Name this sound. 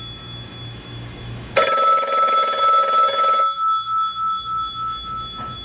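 telephone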